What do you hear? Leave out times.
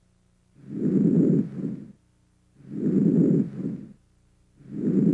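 Normal vesicular breath sounds heard through a stethoscope over the lungs.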